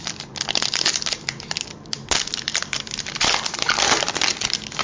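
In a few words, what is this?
card pack wrapper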